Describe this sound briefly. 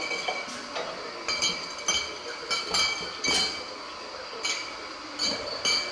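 Glass beer bottles clinking against one another as they are handled and set into a cardboard case: many irregular, ringing clinks.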